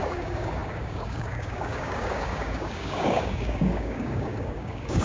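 Beach ambience: sea waves washing on the shore, with wind rumbling on the microphone. A couple of short knocks come near the end.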